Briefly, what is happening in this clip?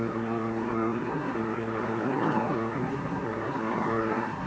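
Drone of a passing engine, most likely a propeller airplane overhead.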